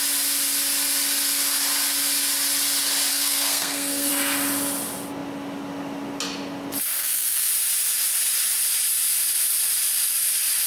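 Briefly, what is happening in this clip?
Plasma cutter cutting through a steel truck frame rail, enlarging a hole: a loud, steady hiss of the arc and air, broken by a few short pauses where the cut stops and restarts. A steady hum runs underneath for most of it.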